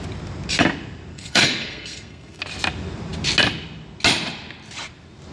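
Hammer blows driving a new oil seal for a Komatsu D155 bulldozer into its steel housing, striking the old seal used as a driver. There are about six sharp metal-on-metal strikes at uneven intervals, with a few lighter knocks between them.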